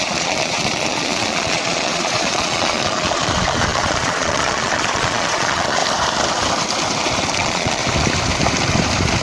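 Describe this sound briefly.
Water from a 3 HP open-well pump gushing out of a plastic discharge pipe and splashing into a muddy channel.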